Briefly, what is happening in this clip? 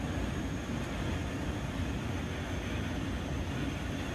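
Steady rumble of a tour bus driving along the road, heard from inside the cabin, with a thin steady high whine over it.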